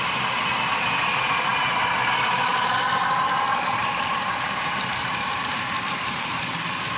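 HO-scale model diesel locomotive's onboard sound playing a running diesel engine as it passes, with freight cars rolling on the track, a little louder in the middle.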